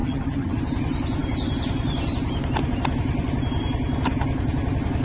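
An engine runs steadily with a fast, even low throb, while scissors snip a few times at the seal of a small cardboard smartwatch box.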